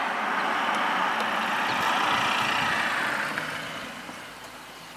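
A car driving up and past; its tyre and engine noise swells, then fades after about three and a half seconds.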